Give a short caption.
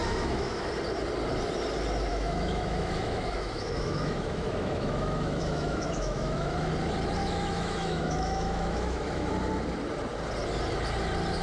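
Go-kart motor heard from the driver's seat, its pitch rising and falling again and again as the kart speeds up and slows through the corners, over a steady low rumble.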